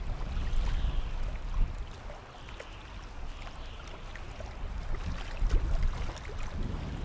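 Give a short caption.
Low, gusty wind rumble on the microphone with scattered thumps while a canoe is carried over a portage.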